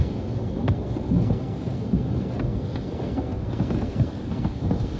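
Automatic car wash water spray pelting the car's body and windows, heard from inside the cabin as a steady low rumble with scattered sharp taps.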